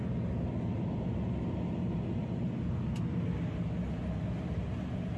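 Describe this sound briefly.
Steady engine drone and road noise heard from inside a vehicle's cab while driving at an even speed.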